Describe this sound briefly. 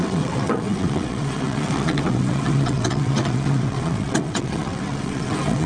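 Volkswagen Transporter T3's rear engine running under load as the van crawls along a rough dirt track, heard from inside the cab; its engine lid has come off, so the engine is uncovered.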